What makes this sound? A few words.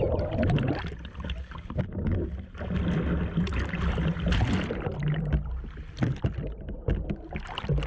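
water splashing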